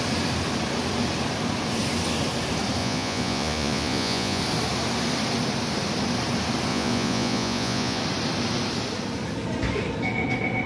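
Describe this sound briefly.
Steady din of diesel buses running at a covered bus interchange.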